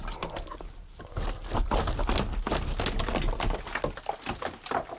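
Rotten wooden boat frame being pulled apart and broken off by hand: a rapid, irregular run of cracks and crunches as the decayed timber splinters and crumbles.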